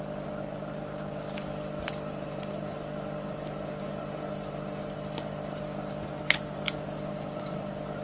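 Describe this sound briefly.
Sporadic small rattles and sharp clicks as a kitten paws at a plush toy, over a steady background hum.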